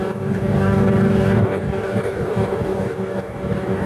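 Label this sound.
snowmobile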